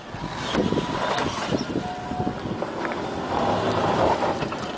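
A Toyota Hilux pickup's engine working as the truck climbs a loose rocky slope. Gravel and stones crunch and knock under the tyres, and wind buffets the microphone.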